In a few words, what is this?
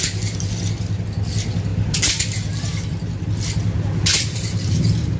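whip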